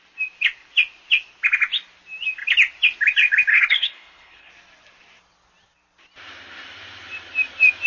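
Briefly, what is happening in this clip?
A small bird chirping in quick runs of short, sharp, high calls. There are two bursts.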